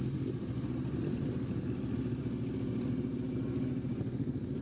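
Yamaha YZF-R6 inline-four idling through an Akrapovic megaphone exhaust, a steady, deep, rapid pulsing with no revs.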